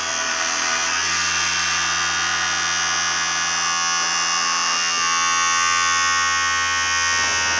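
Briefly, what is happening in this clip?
Vibrating-toothbrush motor with an off-centre spinning weight, buzzing steadily while it shakes the aluminium foil tray it is glued into.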